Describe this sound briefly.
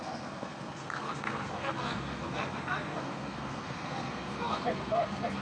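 Players shouting during a five-a-side football match, with scattered sharp thuds of the ball being kicked.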